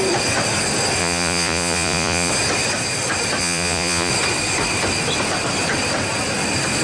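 A train of 15-inch-gauge miniature railway coaches rolling past at close range, wheels clicking over the rails, under a loud, steady high-pitched hiss and squeal.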